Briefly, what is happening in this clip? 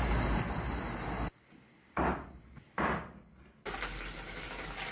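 Crickets chirring steadily in the night background.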